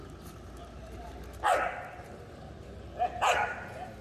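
A dog barks twice, two short barks about a second and a half apart, over steady low background noise.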